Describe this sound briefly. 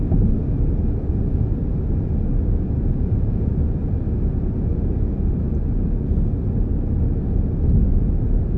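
Car driving at motorway speed, heard from inside the cabin: a steady low rumble of tyres on asphalt and engine, with a few brief swells.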